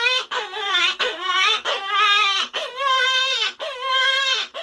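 Hand-blown predator call giving rabbit distress cries: a run of about seven drawn-out, wavering wahs, each ending with a drop in pitch. These are the longer, slower wahs used to open a calling stand, before the cries are made shorter and faster.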